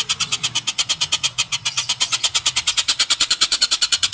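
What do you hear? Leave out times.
Oriental dollarbird (tengkek buto) giving a long, harsh cackling chatter: rapid notes repeated evenly without a break.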